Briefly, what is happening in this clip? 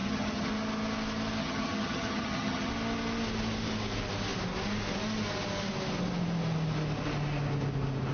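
Alfa Romeo 1750 GTV's twin-cam four-cylinder engine at racing revs, heard from inside the cockpit.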